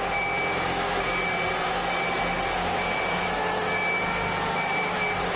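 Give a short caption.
Heavy diesel machinery running steadily, with a reversing alarm beeping in an even series over it.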